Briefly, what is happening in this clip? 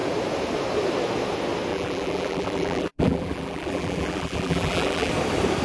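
Sea waves surging and breaking on rocks, with wind buffeting the microphone.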